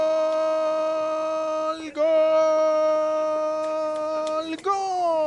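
A football commentator's long, drawn-out "goooal" call: a man's shouting voice holding one high note, breaking for a breath about two seconds in, then held again and sliding down in pitch near the end.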